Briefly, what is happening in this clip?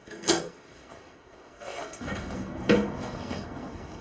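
Locking pliers being put on to clamp a new steel front panel to the car's body: light handling noise.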